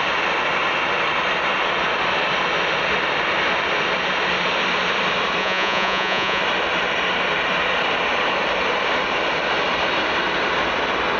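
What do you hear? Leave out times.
Steady jet-engine noise from an easyJet Airbus A320's turbofans as the airliner moves slowly along the runway at low power.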